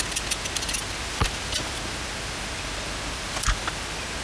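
Small clicks and sharp knocks of tweezers and a surface-mount electrolytic capacitor being handled on a circuit board: a few light clicks, a loud knock about one and a half seconds in followed quickly by a softer one, and another knock just before four seconds.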